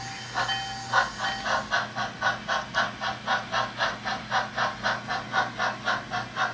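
Model steam locomotive's sound unit chuffing, the beat quickening and then settling at about four chuffs a second.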